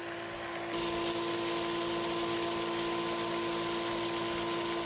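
Battery-powered bait-bucket aerator pump humming steadily, with a rush of water noise that grows louder about a second in.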